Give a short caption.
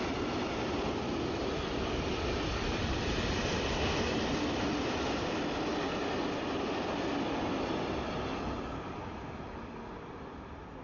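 Freight train of covered grain hopper wagons rolling past at speed, the steady running noise of steel wheels on the rails.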